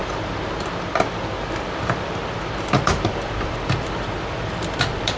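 A few sharp, scattered plastic clicks and taps from hands fitting parts inside a desktop PC case, the loudest a double click about two and a half seconds in.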